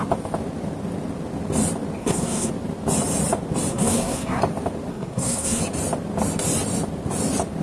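Felt-tip dry-erase marker writing on a whiteboard: faint scratchy strokes in short runs, with brief pauses between letters.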